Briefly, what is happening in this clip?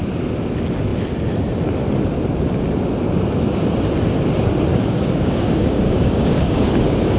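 Ocean surf breaking and washing up a sandy beach: a steady rush that swells and eases slowly, with wind buffeting the microphone.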